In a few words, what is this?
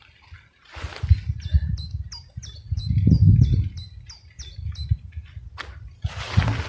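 bird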